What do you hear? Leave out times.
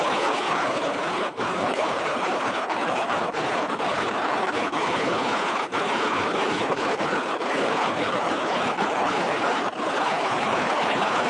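Steady rushing roar of ocean surf washing into a sea cave, an even noise with no distinct breaks between waves.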